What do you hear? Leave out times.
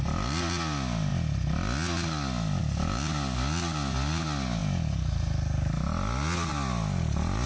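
KTM Duke 390's single-cylinder engine running with its muffler removed, exhausting straight out of the catalytic-converter header pipe, very loud.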